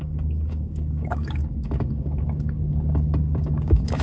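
Someone drinking from a plastic water bottle: faint sips and swallows with small clicks, and a soft thump about three and a half seconds in, over a steady low hum.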